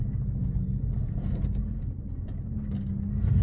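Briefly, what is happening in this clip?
A vehicle's engine heard from inside the cab, revving up and easing off in several surges as it drives a rough dirt trail.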